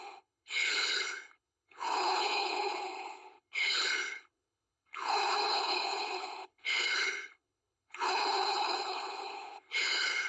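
A woman doing deep, rhythmic Wim Hof power breathing, one breath cycle about every three seconds: a longer breath of about a second and a half, then a shorter one, near the end of a round of about 30 breaths.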